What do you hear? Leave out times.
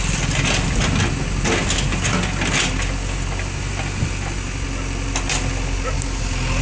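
JCB 3DX backhoe loader's diesel engine running steadily under load as the backhoe bucket digs rubble and soil, with frequent sharp knocks and scrapes of stones and debris against the bucket.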